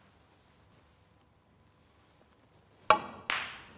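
Snooker shot: faint room tone, then about three seconds in the cue tip clicks against the cue ball, and a fraction of a second later the cue ball cracks into the red on a half-ball contact, with a short ring.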